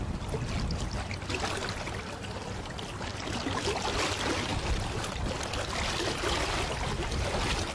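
River water rushing and splashing close to the microphone, with wind buffeting it as a low rumble; the noise grows fuller about halfway through.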